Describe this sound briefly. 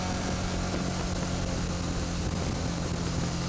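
Motorcycle engine heard from the rider's seat, with a steady rush of wind and road noise.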